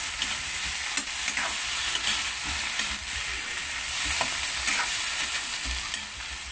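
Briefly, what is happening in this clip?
Shrimp frying in butter with garlic and onion in a metal wok: a loud steady sizzle, with repeated scrapes and clinks of a metal spatula stirring them.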